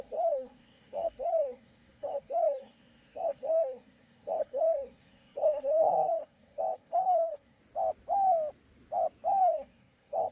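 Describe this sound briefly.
Spotted dove cooing: a long run of short, falling coo notes, mostly in pairs.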